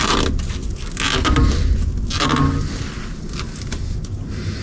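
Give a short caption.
Hands working a wiring-harness connector and its wires inside a machine's valve compartment.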